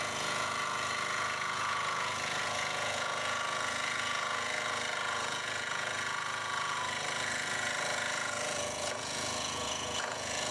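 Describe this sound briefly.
Scroll saw running steadily, its blade stroking rapidly up and down as it cuts tight curves through a wooden jigsaw-puzzle blank.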